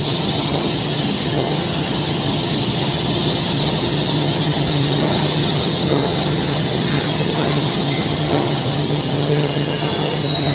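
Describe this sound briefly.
Twin WDM3A ALCO diesel-electric locomotives rolling slowly past as the train arrives, their engines giving a steady, even drone.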